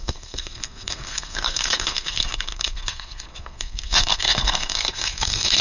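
Foil wrapper of a baseball card pack being torn open and crinkled, in a run of short tearing and crinkling noises that grow louder about four seconds in.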